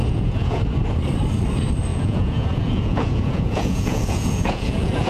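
Indian Railways Goa Express passenger coaches rolling along the track, heard close from an open coach doorway: a steady rumble of wheels with a thin, high wheel squeal on the curve. A run of sharp clicks in the second half as the wheels cross rail joints.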